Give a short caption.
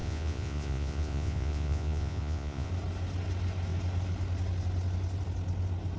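Small rice combine harvester's engine running steadily as it cuts through standing rice, a constant low drone.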